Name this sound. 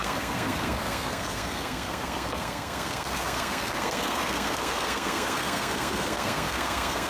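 ambient noise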